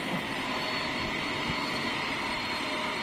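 Steady, unchanging background noise: a continuous even hiss with a faint high hum running through it.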